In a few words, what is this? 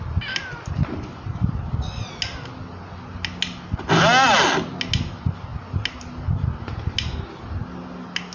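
cat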